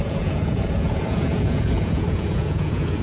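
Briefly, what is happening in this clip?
Diesel engine of a miniature-railway E2 tank locomotive running steadily as the train passes close by.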